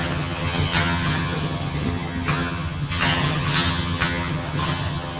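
Basketball bouncing on a gym floor, a few sharp separate bounces, as a player dribbles at the free-throw line before shooting a free throw.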